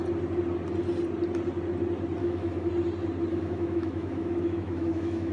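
Steady low machine hum with a constant drone, unchanged throughout, and a few faint clicks.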